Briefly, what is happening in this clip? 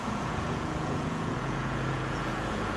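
A car driving along the road: steady tyre and road noise with low engine rumble.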